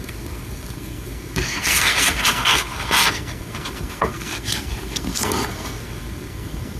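Page of a picture book being turned: a soft paper rustle lasting about two seconds, then a light tick and a few fainter rustles.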